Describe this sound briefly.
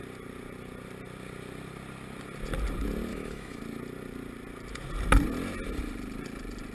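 Dirt bike engine running steadily while riding over snow.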